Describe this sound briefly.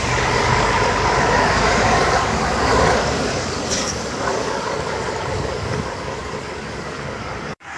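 City bus driving past on a slushy road: its diesel engine running.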